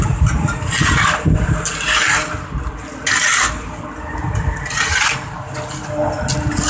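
Masonry work on a block wall: about five short scraping strokes, a second or two apart.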